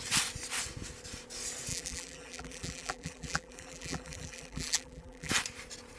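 Steel scissor blade rubbed back and forth flat on a wet 1000-grit sharpening stone: a scratchy grinding in uneven strokes, a few louder than the rest. Under it runs the steady hum of a small muffin fan.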